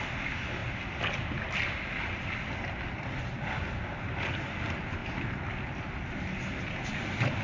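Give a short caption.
Ice hockey rink ambience heard from behind the net: a steady rushing noise.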